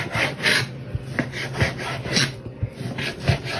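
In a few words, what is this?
knife cutting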